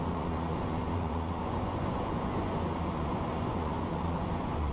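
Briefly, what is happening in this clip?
Ikarus C42 microlight's engine and propeller droning steadily in cruise, heard from the cockpit with wind rush over the airframe.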